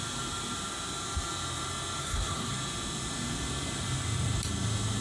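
Steady mechanical hum with a few faint high tones, broken by soft clicks. About four and a half seconds in there is one sharp snip of small scissors cutting into fabric.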